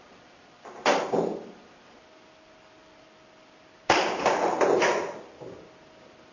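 Billiard balls struck by a cue and clacking against each other and the cushions: a short run of clicks about a second in, then a louder cluster of sharp clacks nearly four seconds in lasting about a second and a half.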